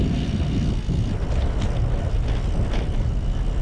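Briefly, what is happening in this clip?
Riding noise from a bicycle-mounted action camera: wind rushing over the microphone and tyres rolling over paving stones, a steady low rumble throughout.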